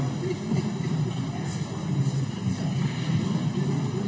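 Indistinct murmur of many voices and movement in a large parliament chamber, a steady low background hubbub with no single voice standing out.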